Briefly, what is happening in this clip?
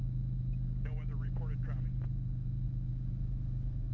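Piston-engine training helicopter's engine and rotor drone, heard inside the cockpit: a loud, steady low hum that holds level, with the engine pulled to maximum power for a maximum performance takeoff.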